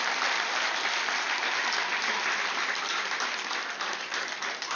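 Crowd applauding, dense clapping that thins and fades near the end.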